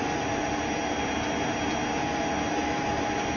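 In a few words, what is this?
machine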